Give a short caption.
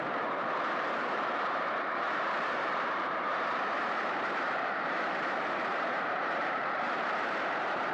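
F-100 Super Sabre jet fighters' engines at takeoff power, a loud steady rushing noise.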